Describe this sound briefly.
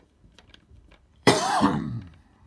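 Small screwdriver clicking and scraping on the tiny screws of a netbook's metal frame.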